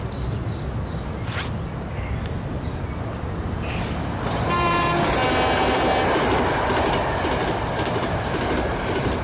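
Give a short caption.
Outdoor traffic ambience, a steady rumble of vehicles.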